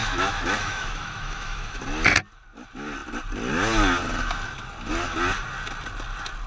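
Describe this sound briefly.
KTM 250 XC-W two-stroke single-cylinder enduro motorcycle ridden hard on a dirt trail, the engine revving up and down over and over as the throttle is worked.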